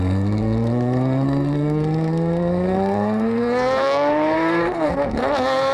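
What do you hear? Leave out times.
Inline-six motorcycle engines accelerating hard through the gears, the pitch climbing steadily in each gear and dropping sharply at each upshift, in several clips one after another.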